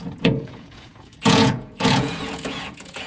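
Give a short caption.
Metal clanking and scraping as the skidder's steel skid plate is unbolted and let down on its hinge and chain.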